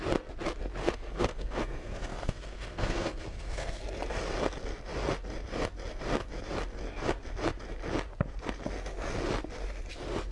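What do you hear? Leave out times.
Matcha-powdered shaved ice being bitten and chewed: a dense, unbroken run of sharp crunches and crackles.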